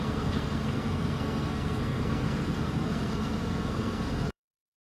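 Steady low mechanical rumble, like an engine running at idle, that cuts off suddenly about four and a half seconds in.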